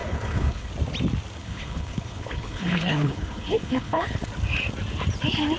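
A dog whining faintly, with a few short, high, rising whines in the second half.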